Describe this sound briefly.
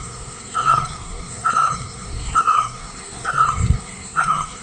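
An outdoor animal call.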